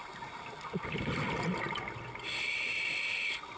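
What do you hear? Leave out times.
Scuba diver breathing through an open-circuit regulator underwater.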